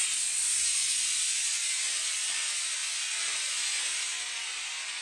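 Hobby model rocket's D motor firing at liftoff: a loud, even rushing hiss that slowly fades as the rocket climbs away.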